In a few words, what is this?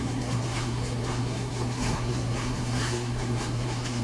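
air gun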